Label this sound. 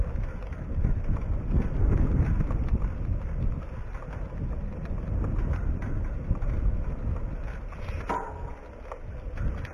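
mountain bike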